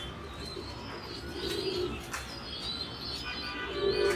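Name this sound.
pigeon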